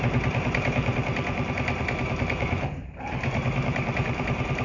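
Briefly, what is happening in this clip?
Electric sewing machine stitching a quarter-inch seam.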